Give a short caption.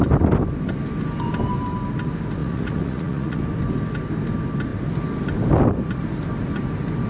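Strong wind buffeting the microphone.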